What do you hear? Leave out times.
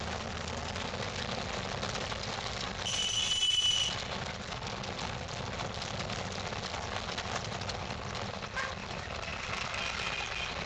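Riding inside an auto-rickshaw in busy street traffic: the rickshaw's engine and road noise run steadily while vehicle horns toot several times.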